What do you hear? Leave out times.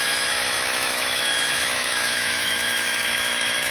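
Electric power drill boring into a concrete block with a masonry bit, running steadily with a whine over a grinding rush.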